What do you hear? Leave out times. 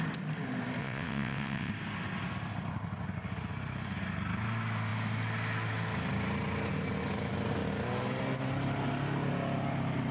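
1972 Ski-Doo Olympique snowmobile's two-stroke engine running as the sled is ridden over snow, its pitch rising and falling with the throttle.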